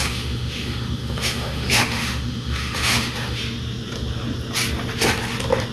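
Glossy pages of a large art book being turned by hand: a few brief, faint paper swishes and rustles over a quiet room hum.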